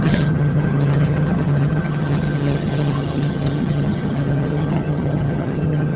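Engine and road noise of a moving bus heard from inside the passenger cabin: a steady low drone with a thin high whine running through it.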